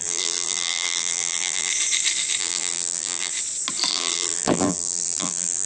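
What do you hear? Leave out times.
Hand-cranked coffee grinder grinding beans.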